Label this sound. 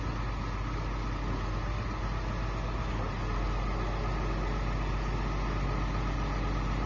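drilling rig engine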